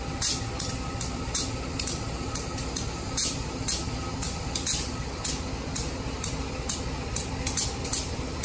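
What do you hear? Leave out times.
Diesel locomotive engine running steadily as it slowly hauls a train car: a loud, constant rumble with a few steady tones and an irregular hiss.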